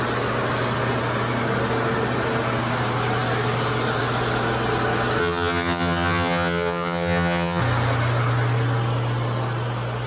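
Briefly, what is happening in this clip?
An air-handling fan running.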